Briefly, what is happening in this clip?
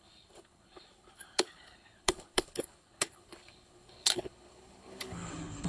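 Curved blade chopping into the top of a husk-trimmed tender coconut to open it: a run of sharp, separate strikes.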